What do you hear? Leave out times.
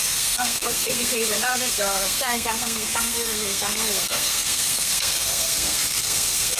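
Mushrooms and peppers sizzling on a hot plancha griddle plate, with sharp clicks and scrapes of metal spatulas as the vegetables are stirred and turned.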